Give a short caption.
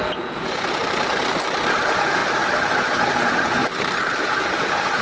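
Metal lathe running under cut, its tool cutting a ring groove into the face of a large spinning steel disc.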